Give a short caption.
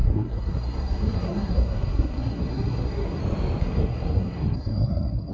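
Wind noise on the microphone and the rumble of riding in street traffic.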